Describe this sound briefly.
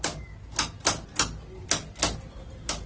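Hand-operated flatbed knitting machine.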